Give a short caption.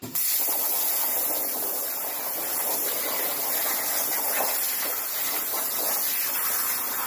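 CNC plasma cutter on a water table, its arc hissing loudly and steadily as it cuts metal plate.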